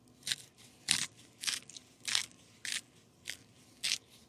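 Firebox G2 Micro stainless-steel salt and pepper grinder being twisted, its ceramic burrs grinding seasoning: a run of eight faint, short crunches about every 0.6 s.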